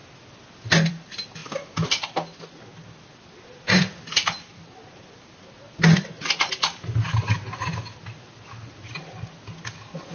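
Spring-loaded desoldering pump snapping as it sucks molten solder off a circuit board's joints: a few sharp clicks a couple of seconds apart, then a cluster of lighter clicks and rattles from about five and a half seconds in.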